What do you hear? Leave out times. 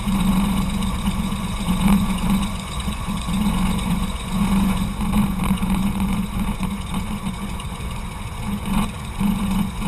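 Cessna 172's piston engine and propeller running at low taxi power, the engine note swelling and easing a little, with a few brief knocks from the wing-mounted camera.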